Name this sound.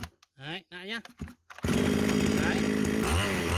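brush cutter engine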